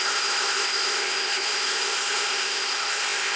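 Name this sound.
router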